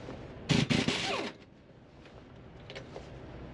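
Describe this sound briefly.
Cordless impact wrench undoing the driveshaft bolts on a Scania truck: three short bursts of hammering, each winding down as the trigger is released, with light metallic clicks and rattles between them.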